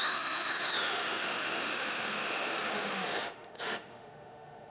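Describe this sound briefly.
Ridgid cordless drill/driver driving screws into a wooden board.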